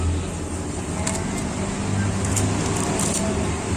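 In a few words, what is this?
vehicle engine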